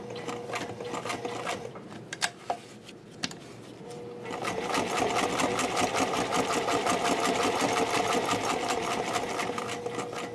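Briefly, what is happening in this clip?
White 1899 domestic all-metal mechanical sewing machine stitching through upholstery-weight leather.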